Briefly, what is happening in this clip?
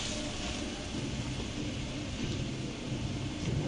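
Thin potato and tomato broth boiling hard in a karahi.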